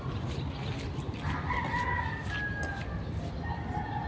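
A rooster crowing faintly: one long crow beginning about one and a half seconds in, followed by a shorter, weaker call near the end.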